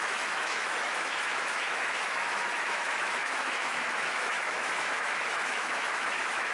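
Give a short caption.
Audience applauding, loud and sustained.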